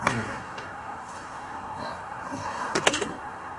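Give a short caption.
Scattered light clicks, knocks and rubbing from hands fitting parts at the top of a front shock absorber, over a steady background hiss.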